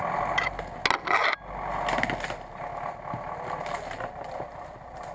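An off-road vehicle engine running steadily, with a short loud clatter about a second in.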